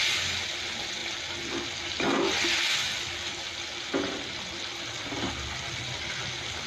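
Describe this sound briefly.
Masala paste frying in oil in a steel kadhai, a steady sizzling hiss that swells a few times, with a steel spoon scraping and knocking against the pan now and then as it is stirred.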